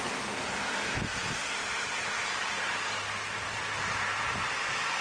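Thunderstorm wind and rain: a steady hiss, with a brief low thump about a second in and a few weaker ones later.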